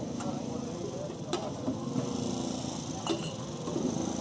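Three sharp knocks about one to two seconds apart, over steady street noise with traffic and faint voices.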